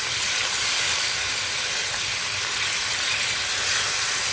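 Masala paste of ground onion, tomato, ginger, garlic and spices sizzling steadily in hot oil in a pan. It is being fried down until the oil separates.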